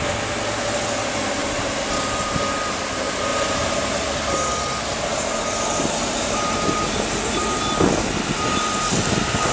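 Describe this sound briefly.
Heavy earthmoving machine (front loader or bulldozer) running on the sand.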